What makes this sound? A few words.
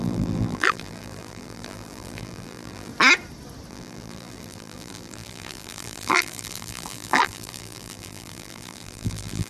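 duck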